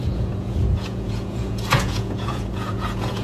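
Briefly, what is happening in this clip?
Knife cutting through crusty baguettes on a wooden cutting board: faint crackles of crust and scattered light taps.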